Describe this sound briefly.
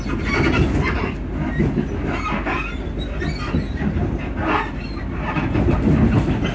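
Inside a moving Class 334 electric multiple unit.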